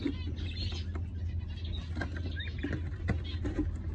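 Small cage birds in an aviary chirping in short, scattered calls, over light rustling and clicking and a steady low hum.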